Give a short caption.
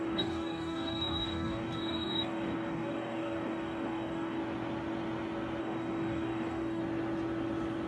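Steady hum of laboratory equipment: a constant low-pitched tone over an even hiss, unchanging.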